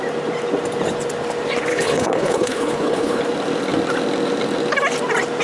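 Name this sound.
hammer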